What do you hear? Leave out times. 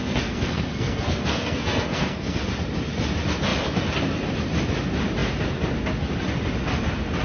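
Transfer train with a towed NS ICNG electric unit and a freight wagon passing close by.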